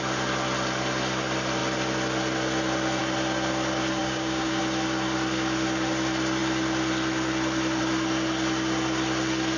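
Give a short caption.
A compact plastering machine runs steadily, pumping plaster to a spray gun that sprays it onto a wall with a hiss of compressed air. The drone holds a steady pitch with no pauses.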